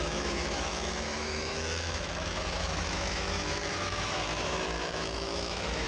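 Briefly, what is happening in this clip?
Several racing motorcycles going round a road circuit, their engines revving up and down in continuous overlapping waves as they pass one after another.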